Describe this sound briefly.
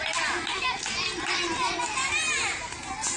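A crowd of children at play, shouting and chattering over one another.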